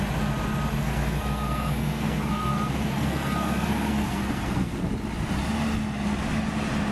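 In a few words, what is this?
bulldozer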